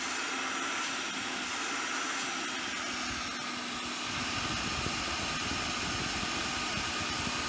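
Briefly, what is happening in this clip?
Hoover Sensotronic S3128 vacuum cleaner's motor running steadily.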